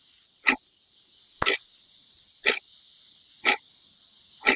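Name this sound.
clock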